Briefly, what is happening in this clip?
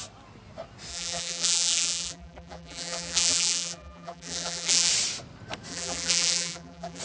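Miniature GCR 8K-class 2-8-0 steam locomotive starting away with its train.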